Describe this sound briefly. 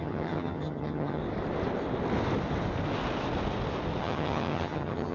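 Car driving along a worn, patched asphalt road: steady tyre and engine noise.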